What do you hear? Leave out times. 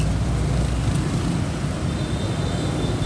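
Steady road traffic: motorbikes and cars passing on a busy street, a continuous low engine rumble.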